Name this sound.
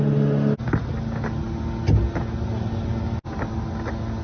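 basketball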